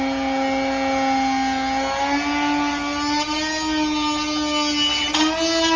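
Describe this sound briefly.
Handheld rotary tool running at high speed with a round bit grinding through a clear plastic RC car body: a steady high whine whose pitch sags a little as the bit bites into the plastic and picks back up.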